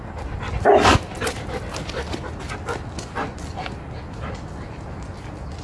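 Belgian Malinois giving a single loud bark about half a second in, followed by faint panting that fades out.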